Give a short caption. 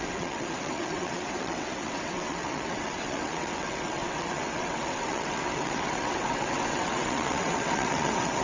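Belt-driven centrifugal fan of a bag-filter dust-collection system running steadily, its electric motor and the air rushing through the ducting making a loud, even roar.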